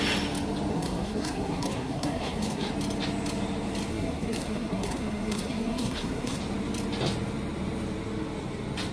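Heavy site machinery engine running steadily while a concrete spun pile is lifted and swung into place, with a scatter of light metallic clicks and clinks through the middle of it.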